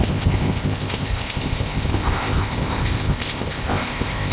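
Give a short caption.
Electric arc (stick) welding: the arc crackles steadily and loudly, with no break, as the electrode burns along the joint.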